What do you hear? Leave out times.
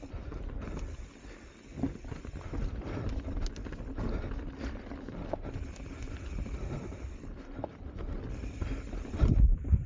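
Hardtail mountain bike rolling down a dirt singletrack: tyres crunching over dirt and stones, with the bike rattling and knocking.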